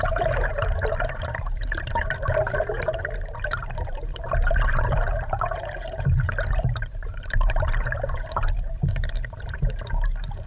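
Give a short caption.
Water gurgling and sloshing around a GoPro Hero3 camera housing mounted under a moving kayak, heard muffled through the housing.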